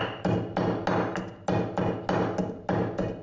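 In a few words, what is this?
mortar and pestle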